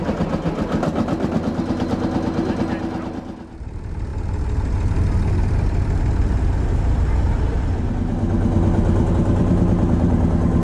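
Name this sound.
tractor engine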